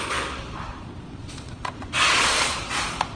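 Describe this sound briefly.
Hand screwdriver turning screws out of a projector's circuit board: several short scratchy grinding bursts, with a few sharp clicks in between.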